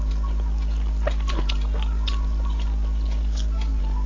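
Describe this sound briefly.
Close-miked chewing of rice and fish head curry, with many small wet clicks and smacks scattered through, over a steady low hum.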